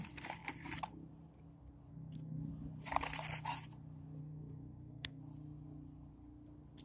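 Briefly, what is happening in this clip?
Heritage .22 single-action revolver being reloaded by hand.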